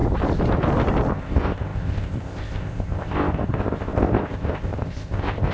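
Wind buffeting a helmet-mounted camera's microphone as a mountain bike descends a dirt trail at speed, under a steady rush of tyre noise on gravel with irregular knocks and rattles from the bike over the rough surface.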